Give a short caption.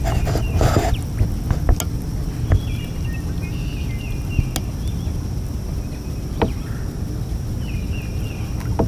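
Water lapping and sloshing against the side of a kayak while a largemouth bass is held in the water by hand and released. Scattered small splashes and knocks come through.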